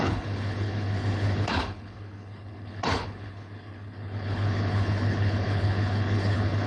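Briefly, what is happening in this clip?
Heavy 3 kg forged butcher's axe chopping through beef onto a wooden chopping block.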